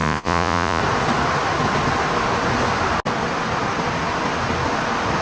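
Textile mill machinery running with a steady, dense whir, dropping out for an instant twice.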